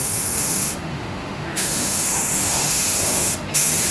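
Rust-Oleum gloss clear aerosol can spraying clear coat in short passes: a high hiss for about a second, a brief stop, a longer hiss of nearly two seconds, then another quick stop before it starts again near the end.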